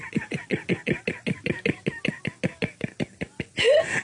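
A man laughing into a microphone in a fast, even run of short pulses, about eight a second, with a louder rising cry near the end.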